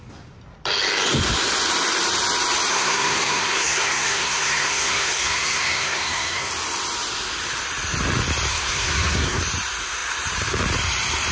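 Electric angle grinder with an abrasive disc grinding the steel blade of a knife forged from twisted wire rope. It starts abruptly about half a second in, runs steadily with a harsh grinding noise, has a few deeper surges in the last few seconds, and cuts off near the end.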